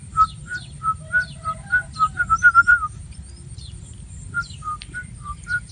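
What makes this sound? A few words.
bird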